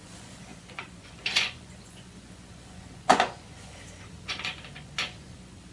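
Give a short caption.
Scattered clacks and knocks of small hard objects being picked up and set down by hand, about seven in all.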